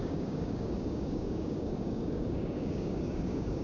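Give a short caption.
Steady low rumble aboard a small fishing boat: the outboard motor running for trolling, mixed with wind on the microphone.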